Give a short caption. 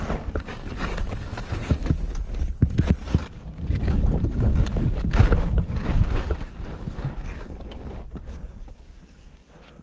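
Skis scraping and hissing over snow during a steep descent, mixed with wind rumble on a helmet-mounted GoPro's microphone.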